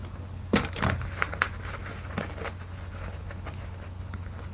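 Light clicks and clinks of metal costume jewelry being handled: two louder knocks about a second in, a few small ticks after and one more near the end, over a steady low hum.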